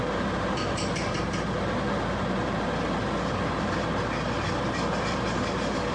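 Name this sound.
utensil clinking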